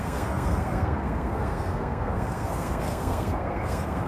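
Magnet-fishing rope hauled up hand over hand, rubbing over a metal bridge railing, against a steady rushing noise.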